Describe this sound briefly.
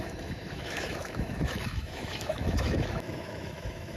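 A metal ladle stirring thick dal in an aluminium pot, the liquid sloshing.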